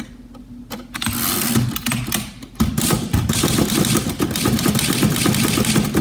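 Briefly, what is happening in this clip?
1930 Royal Model P portable typewriter being typed on: a fast, uneven run of key and typebar strikes against the platen, broken by a few short pauses.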